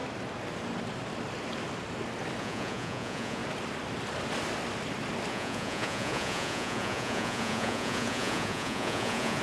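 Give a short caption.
Water rushing and churning in the wake of a Vanquish VQ52 motor yacht cruising past, with wind on the microphone and a faint low engine hum.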